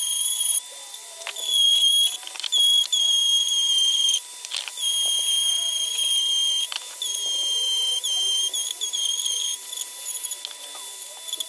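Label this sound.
rotary tool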